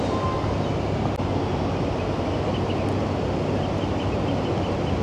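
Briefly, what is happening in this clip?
Steady low engine hum mixed with wind noise.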